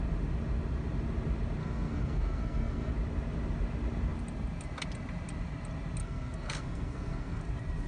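Car driving on the road, heard from inside the cabin: a steady low rumble of engine and tyre noise, with a faint hum that stops about four and a half seconds in. A few short clicks come later.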